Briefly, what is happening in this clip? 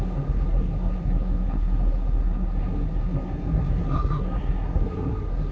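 Steady engine drone and road noise heard inside the cab of a 1-ton refrigerated box truck under way, with a few sharp knocks.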